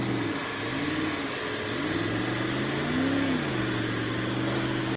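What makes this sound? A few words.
truck engine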